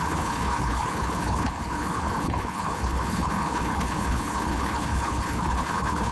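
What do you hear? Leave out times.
Hoover WDYN 11746 PG8 washer-dryer drum turning a foamy load of rugs and shoes during a rinse: water sloshing over a steady motor hum, with a few light knocks.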